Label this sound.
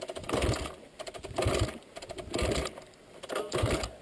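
dirt bike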